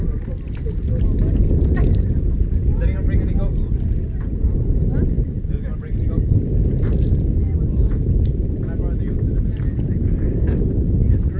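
Wind buffeting the camera's microphone in a steady low rumble, with faint voices now and then in the background.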